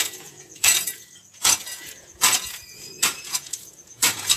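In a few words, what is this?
hoe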